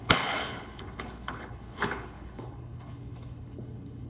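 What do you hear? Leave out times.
A screwdriver and a wooden drawer being handled on a workbench, with a few sharp knocks and clicks as the screwdriver works at the inside of the drawer front.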